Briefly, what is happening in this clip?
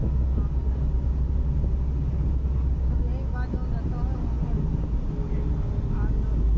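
Car in motion heard from inside the cabin: a steady low engine and road rumble, with snatches of indistinct voices now and then.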